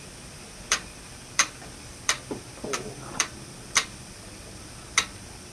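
Clockwork mechanism of an antique automaton running, its levers rising and falling with faint, slightly irregular clicks, about eight of them, roughly one or two a second.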